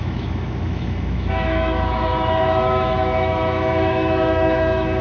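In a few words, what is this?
train horn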